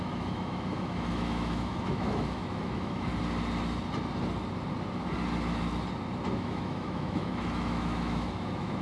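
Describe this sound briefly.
Caterpillar 955 track loader's diesel engine running steadily.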